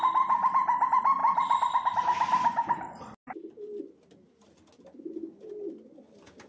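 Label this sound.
pigeon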